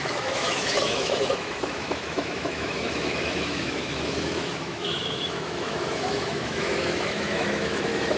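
Steady road-traffic noise, an even rumble, with a short high tone about five seconds in.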